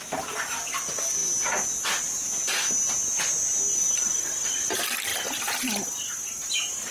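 Steady high-pitched insect chirring throughout, with scattered knocks. About four and a half seconds in, a ladle stirs chicken pieces in water in a metal pot, with a short burst of clatter and sloshing.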